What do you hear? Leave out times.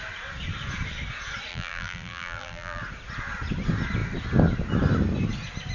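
Crows cawing among a dense chorus of other birds calling.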